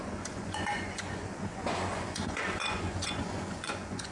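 Metal spoon clinking against glass dishes while scooping food, a series of light clinks, some with a brief ring.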